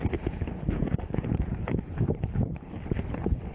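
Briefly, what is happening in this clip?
Mountain bike riding fast over a rough forest trail: tyres and frame rattling and knocking irregularly over roots and rocks, with wind buffeting the microphone.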